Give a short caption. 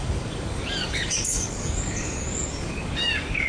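Small songbirds chirping and singing.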